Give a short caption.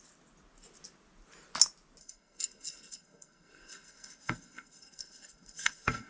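Metal dishes and utensils clinking and knocking now and then, three sharp knocks standing out.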